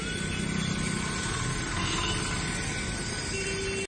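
Road traffic on a city street: cars driving past, a steady low rumble of engines and tyres.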